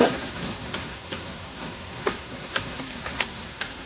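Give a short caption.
Sheet of 80 g/m² A4 paper being folded by hand.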